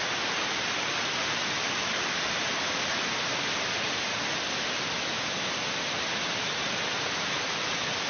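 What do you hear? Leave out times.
Water from the full reservoir pouring over the stone spillway face of Derwent Dam in a broad cascade: a loud, steady rush of falling water.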